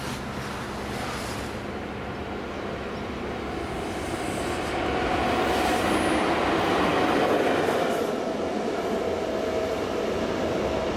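Diesel locomotive running light, approaching and passing close by with a steady engine hum and wheel-on-rail noise; it is loudest about five and a half to seven and a half seconds in, then fades as it moves away.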